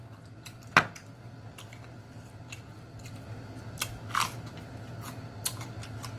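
Close-up eating sounds: chewing, with a sharp click about a second in and a crisp crunch of biting into a fresh jalapeño pepper about four seconds in, over a low steady hum.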